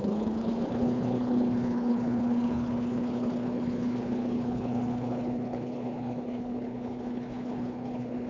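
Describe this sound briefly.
Harbor Freight chipper shredder's small gas engine catching and revving up to a steady run.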